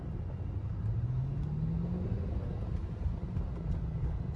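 Qvale Mangusta's Ford 4.6-litre Mustang Cobra V8 heard from inside the cabin while driving. The engine note rises as the car accelerates about a second in, then eases, over a steady low rumble.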